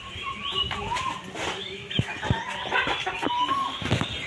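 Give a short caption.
Hens clucking and calling in short notes that bend up and down.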